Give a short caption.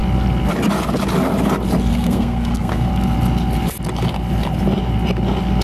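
Close-miked crunching and scraping of powdery refrozen freezer frost as it is dug out and eaten, a dense crackle of small crunches throughout, over a steady faint hum.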